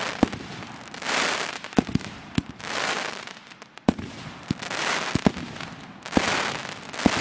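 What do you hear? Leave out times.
Aerial fireworks going off.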